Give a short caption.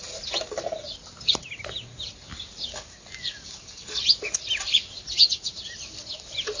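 A group of ducklings peeping: many short, high, falling cheeps overlapping one another, faint.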